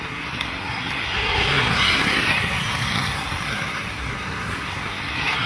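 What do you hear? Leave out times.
City road traffic.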